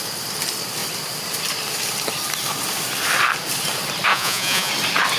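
Steady high hiss of forest insects, with three short sharp sounds about a second apart in the second half, the first the loudest.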